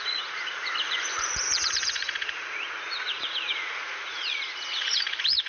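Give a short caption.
Small songbirds singing.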